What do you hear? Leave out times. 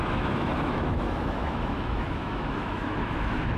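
Road traffic: cars passing one after another, their engine and tyre noise swelling and fading over a steady low rumble.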